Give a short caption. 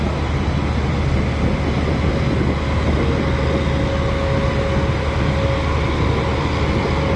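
WAP-7 electric locomotive and LHB coaches rolling slowly past on the rails.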